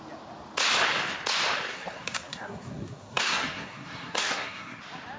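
Four shotgun shots at flying doves, the first and loudest about half a second in, a second shortly after, then two more about a second apart near the end.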